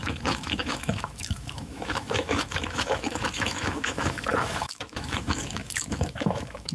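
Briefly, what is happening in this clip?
Close-miked wet chewing of soft, chewy squid innards.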